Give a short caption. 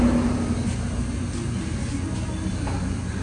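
Clausing Metosa C1340S gap-bed lathe running at 175 rpm.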